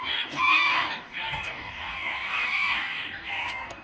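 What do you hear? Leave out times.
Japanese bantam chickens calling in several bouts of crowing and clucking.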